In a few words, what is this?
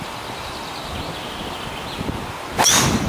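golf club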